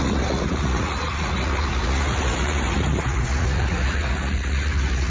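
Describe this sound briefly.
Outboard motor running steadily as the boat moves, with wind buffeting the microphone and the rush of the wake.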